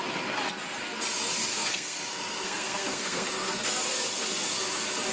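Automated vinyl record press and its pneumatic handling arm running: a steady mechanical hum under hissing compressed air. The hiss drops briefly about a second in and swells again from about four seconds in as the arm moves the pressed record.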